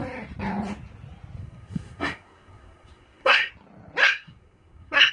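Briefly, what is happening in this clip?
Pomeranian yapping.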